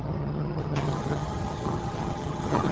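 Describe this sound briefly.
A TTC Flexity Outlook streetcar running, its low rumble broken by a few sharp clicks, likely wheels passing over rail joints.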